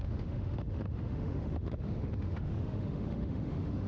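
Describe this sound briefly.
Steady, heavy wind buffeting the microphone of a handlebar-mounted camera while riding at speed, with faint wavering tones underneath now and then.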